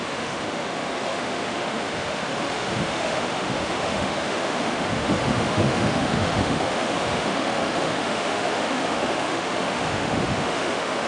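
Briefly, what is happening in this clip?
Ocean surf washing in over volcanic boulders.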